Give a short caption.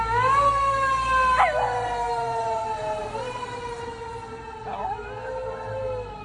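A Shiba Inu howling along with a siren.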